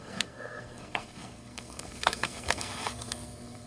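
Close handling noises: a few sharp light clicks and some rustling, with a quick cluster of louder clicks about two seconds in.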